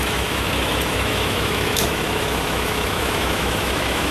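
Diesel engine of a Kenworth semi-truck idling with a steady low rumble, with a short click about two seconds in.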